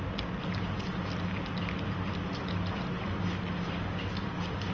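Golden Retriever puppies eating from a plastic bowl: many small, quick wet clicks and licks of lapping and chewing. A steady low hum sits underneath.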